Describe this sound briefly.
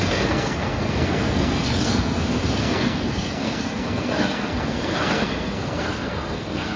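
Norfolk Southern double-stack intermodal freight train rolling past: a loud, continuous rumble of container cars on the rails, with repeated clacks of the wheels over rail joints.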